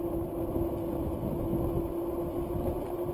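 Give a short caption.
The vehicle carrying the camera moving along a road. Its motor hum rises in pitch as it gets going, holds steady.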